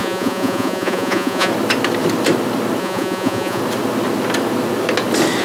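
Scattered light clicks and taps of cable connectors being handled and pushed into the back of a DVD drive, the sharpest about two seconds in, over a steady low hiss.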